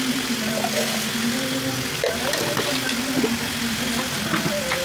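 Blended chili paste sizzling as it fries in a wok, with a steady hiss over a low hum. A few sharp clicks, most likely a utensil against the pan, come from about two seconds in.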